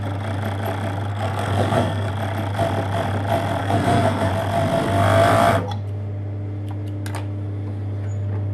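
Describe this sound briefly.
Industrial four-thread overlocker (Juki MO-6714S) stitching the edge of knit fabric in two runs.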